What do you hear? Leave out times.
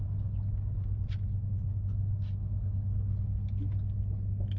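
A loud, steady, low mechanical hum, with scattered faint ticks from kittens eating off a plate.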